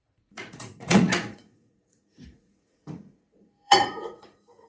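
Handling a plate at a microwave oven: a few dull knocks and a door sound in the first couple of seconds, then a sharp clatter about four seconds in as the plate goes into the microwave.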